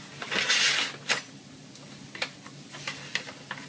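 A Farberware kitchen knife slicing through a raw salmon fillet and its thick skin: a short rasping scrape in the first second, then a few faint clicks of the blade against the cutting board beneath the paper.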